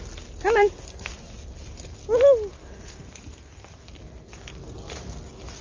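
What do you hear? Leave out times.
Footsteps walking on a muddy woodland trail, with four short voice calls.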